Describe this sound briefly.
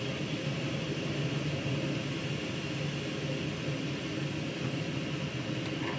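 Steady rush of air over the canopy inside the cockpit of an ASK-21 two-seat glider in flight, with a low hum under the hiss.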